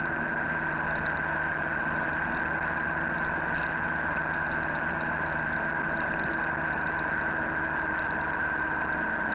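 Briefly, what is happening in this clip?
Motorcycle engine running steadily at cruising speed, with road and wind noise from a camera mounted on the moving bike.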